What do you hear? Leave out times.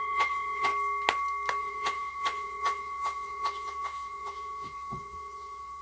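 A single struck metal chime rings with several steady overtones and fades slowly.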